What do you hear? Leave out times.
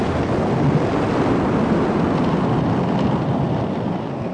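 Urethane inline-skate wheels of a full-body rolling suit running fast on asphalt, under steady wind rushing over the microphone.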